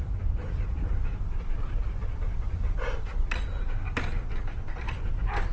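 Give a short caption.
A large dog panting.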